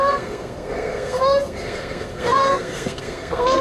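Geese honking: four short honks about a second apart.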